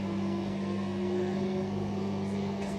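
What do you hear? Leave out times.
Interior of a Transperth A-series electric train accelerating away from a station: the traction motors' whine climbs slowly in pitch over a steady low electrical hum.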